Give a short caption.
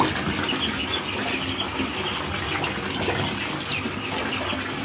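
A group of week-old ducklings peeping constantly and splashing as they swim in shallow bathwater, over the steady sound of a tap running into the tub.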